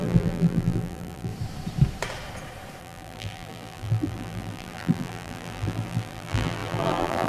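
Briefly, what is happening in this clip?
Footsteps and shuffling of a small group walking through a church.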